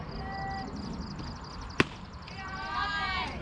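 A softball pitch smacking into the catcher's leather mitt about halfway through, a single sharp pop and the loudest sound, with voices calling out around it.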